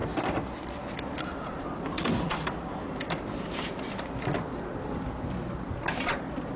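Irregular mechanical clicks and knocks from a Columbia Grafonola table-top gramophone being handled: the winding crank being turned, then the tone arm and sound box being moved over the record. The loudest are a quick cluster of clicks about two seconds in and two sharp knocks near the end.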